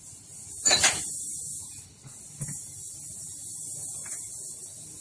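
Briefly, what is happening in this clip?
Oil filler cap on a Toyota Grand New Avanza's engine being unscrewed and lifted off.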